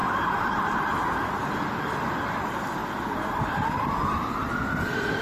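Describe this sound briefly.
Emergency vehicle siren wailing over steady background noise.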